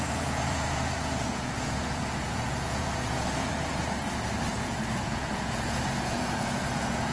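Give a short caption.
Heavy diesel engines of earthmoving machinery running, their pitch slowly rising and falling.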